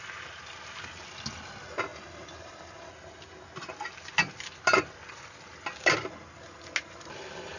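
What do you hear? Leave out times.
Food sizzling in a frying pan over a fire: a steady frying hiss with scattered sharp clicks and pops.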